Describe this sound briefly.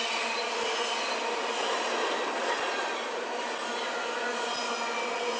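Freight train's covered hopper cars rolling past close by: a steady, loud noise of steel wheels on rail, with thin high squealing tones running through it.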